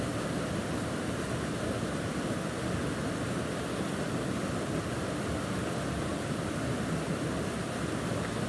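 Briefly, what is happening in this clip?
Small waterfall and stream rushing steadily into a pool, a continuous even roar of white water.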